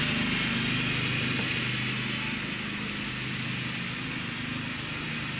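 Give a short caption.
A small engine running steadily.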